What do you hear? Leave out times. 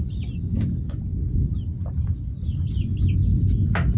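Birds chirping over a steady drone of insects.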